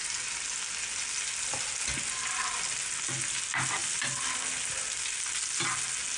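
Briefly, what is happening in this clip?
Fish fillets sizzling steadily as they fry in oil and butter in a frying pan, with a metal knife now and then tapping and scraping the pan as the pieces are turned.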